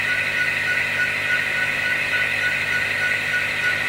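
Model diesel locomotives running on a model railroad layout, giving a steady engine-like hum and whir with no break.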